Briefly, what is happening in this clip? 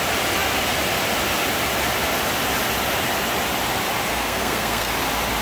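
Heavy rain pouring steadily, a dense even hiss of drops on leaves and corrugated metal roofing.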